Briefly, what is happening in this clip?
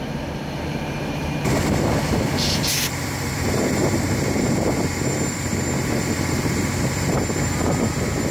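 Diesel commuter railcar pulling in alongside the platform, its engine running and wheels rolling on the rails.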